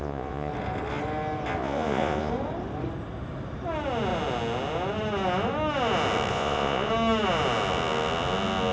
Plänterwald, Berlin, Spree - squeeking landing stage
a little landing stage made a nice squeeking sound
(tech note: SD702, AudioTechnica BP4025)
Berlin, Germany, 22 April